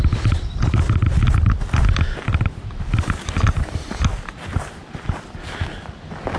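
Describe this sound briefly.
Footsteps of a person walking across grass and dirt: a steady run of footfalls over a fluctuating low rumble.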